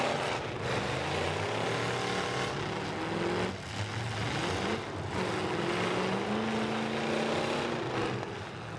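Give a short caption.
Several demolition-derby pickup truck engines revving and racing, pitch rising and falling as they accelerate.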